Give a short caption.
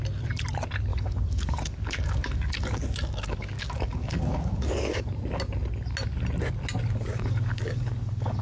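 A man chewing a mouthful of pork offal close to the microphone, with wet mouth smacks and many sharp, irregular clicks. A low steady hum runs underneath.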